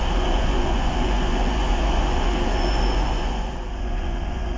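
Class 185 diesel multiple unit, with Cummins diesel engines, moving along the platform: loud steady engine and wheel noise with a deep hum. After about three and a half seconds it drops to a quieter steady engine hum.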